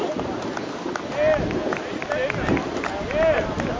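Distant young voices shouting and calling across the field in short rising-and-falling calls, with a few scattered claps.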